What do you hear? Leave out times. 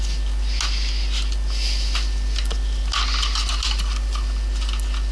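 Thin metal picks clicking and scraping against a laptop's plastic keyboard as they pry at its retaining clips, which are gummed up and won't slide back. A few sharp clicks.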